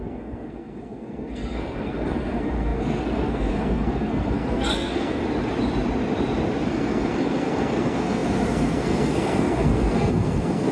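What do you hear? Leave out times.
R46 New York subway train in an underground station.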